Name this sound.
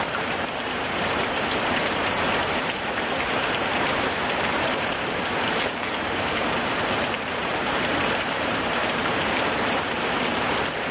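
rain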